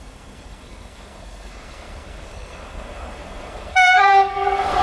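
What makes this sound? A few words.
train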